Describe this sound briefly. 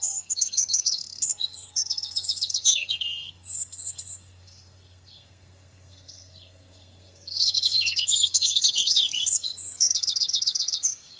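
Songbirds singing.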